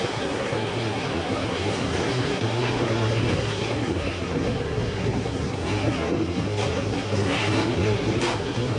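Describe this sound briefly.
Container freight train passing close by: the wagons' wheels run over the rails in a steady rumbling roar with scattered sharp clicks and clacks.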